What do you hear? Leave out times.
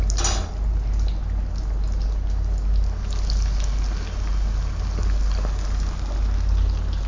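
Breaded chicken pieces deep-frying in hot oil in a kadai: a steady sizzle with small crackles as a slotted spoon stirs the pieces and lifts them out.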